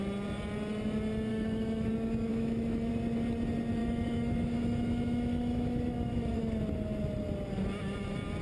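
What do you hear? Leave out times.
A Komet two-stroke kart engine running at racing speed, heard onboard: its pitch drops as the kart slows for the corners and climbs back on the exits.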